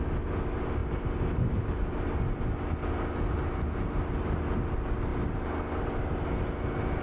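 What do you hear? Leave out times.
Fishing boat's inboard engine running steadily under way, a loud drone over rushing wind and water noise.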